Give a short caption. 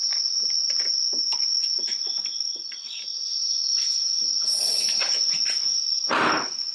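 Crickets chirping in a steady high-pitched drone, with light taps and clicks of hands pressing a plastic protector strip onto a van's rear bumper.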